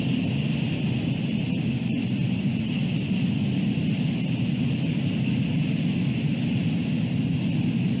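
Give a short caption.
Steady low rushing wind noise on the outdoor nest-camera microphone, with a constant high hiss and a few very brief dropouts in the sound.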